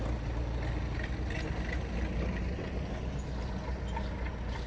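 Belarus 825 tractor's four-cylinder diesel engine running steadily with a low drone as the tractor pulls its trailer away.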